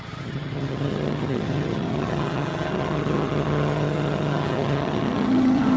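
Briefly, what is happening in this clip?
Lexus IS F's 5.0-litre V8 making a full-throttle dyno pull with the air-conditioning compressor engaged and loading the engine. The revs build to a long loud stretch.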